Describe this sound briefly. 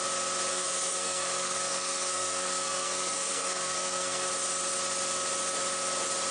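Gravity-feed spray gun hissing steadily as it sprays paint onto car body panels, surging briefly a few times.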